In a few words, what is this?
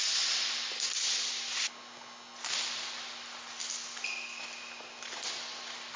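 juggling rings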